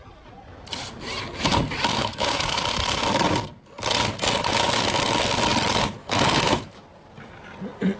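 Power drill driving screws into pine boards: the motor runs with a steady whine for nearly three seconds starting about a second in, stops briefly, runs again for about two seconds, then gives one short final burst as the screw seats.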